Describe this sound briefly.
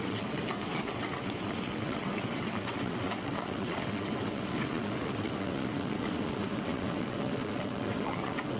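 ANT hydraulic drum cutter on an excavator grinding into weathered rock, a steady dense crackle of rock chips breaking over the excavator's engine running under load.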